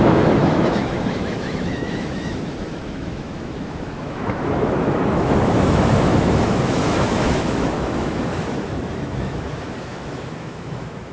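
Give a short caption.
Ocean surf.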